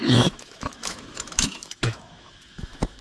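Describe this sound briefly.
Irregular metallic knocks, clanks and rattles from handling a steel fibre-optic cable cabinet and its cables, including the door being unlatched and opened.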